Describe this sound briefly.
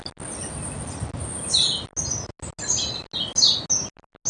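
Small birds chirping, short quick notes repeated many times, over a steady faint high hiss.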